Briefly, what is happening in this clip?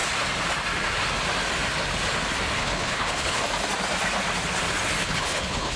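Passenger coaches of an express train passing close by at speed: a loud, steady rushing of wheels on rail.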